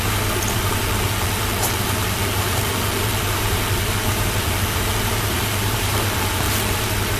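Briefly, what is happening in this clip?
Steady machine hum with an even hiss, unchanging throughout, with a few faint clicks.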